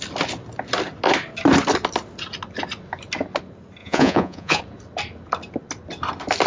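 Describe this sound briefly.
Irregular clicks, knocks and rattles of plastic and metal parts being handled as the TCU section of a ZF 8HP70 transmission's mechatronics unit is worked loose.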